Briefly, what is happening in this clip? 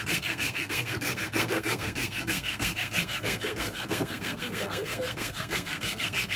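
Hand file rasping back and forth over a wooden racket handle in quick, steady strokes.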